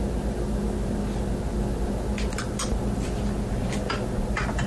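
Low steady room hum with a few faint, light clicks and taps in the second half.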